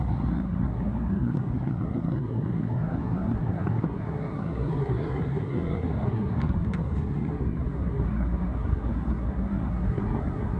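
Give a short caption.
Air-cooled Volkswagen Beetles rolling past one after another, their flat-four engines running at low speed.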